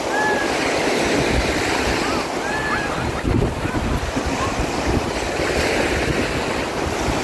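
Small waves breaking and washing up a sandy shore in a steady wash of surf, with gusts of wind buffeting the microphone.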